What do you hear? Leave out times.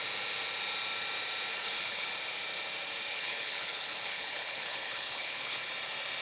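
Electric chop saw with a 14-inch diamond blade cutting through quarter-inch-thick square steel tubing: a steady high whine of the motor over a continuous grinding hiss of the blade in the steel.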